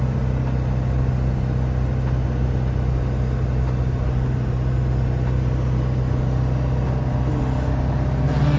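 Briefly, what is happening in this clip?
In-cabin engine and road noise of a Toyota Corolla DX (KE70) with its 4K engine, cruising at highway speed in a steady low drone.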